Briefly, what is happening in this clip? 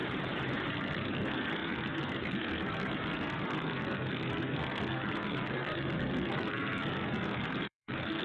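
Helicopter running, a loud steady noise with faint voices beneath it.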